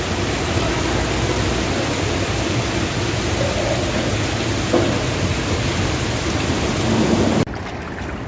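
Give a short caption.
Heavy downpour and rushing floodwater make a steady, dense hiss.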